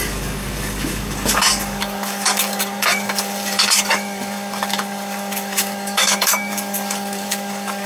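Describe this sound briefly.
Irregular metallic clinks and knocks as wheels and their axles are fitted onto a metal tube frame.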